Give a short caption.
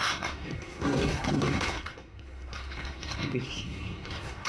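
Plastic toy tractor and its trailer being handled by hand: irregular rustling, scraping and clattering of hard plastic against cardboard and a board.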